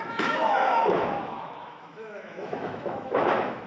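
A wrestler slammed down onto the ring canvas: a heavy impact on the mat about half a second in and another loud crash near the end, with shouting voices around them.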